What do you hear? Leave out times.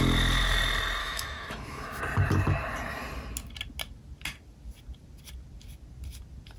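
Small metal clicks and taps of a folding knife's screws, pocket clip and driver being handled on a work surface.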